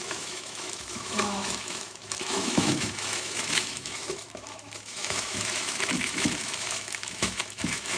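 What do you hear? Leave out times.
Clear plastic wrapping crinkling and rustling as a wooden bird nest box is handled and worked out of its bag.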